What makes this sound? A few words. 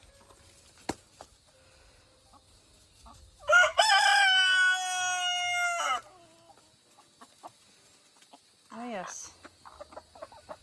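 rooster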